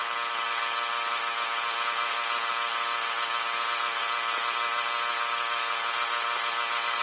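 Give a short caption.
Air compressor running with a steady, unchanging drone, supplying air to a spray gun for spraying melamine gloss wood finish.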